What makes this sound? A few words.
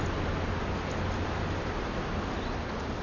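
forest ambience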